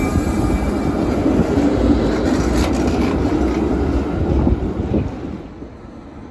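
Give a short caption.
Helsinki articulated tram pulling away and rolling past close by, a loud rumble of wheels on rails and running gear.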